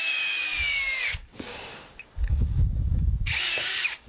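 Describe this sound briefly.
Cordless drill driving screws into cedar framing boards in three runs.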